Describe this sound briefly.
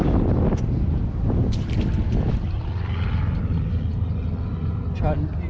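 Wind buffeting the microphone over the wash of surf, with scattered clicks and crunches of footsteps on rocks and pebbles.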